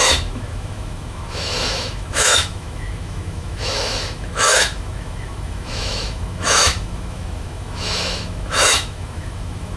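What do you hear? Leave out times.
A woman's rhythmic breathing exercise.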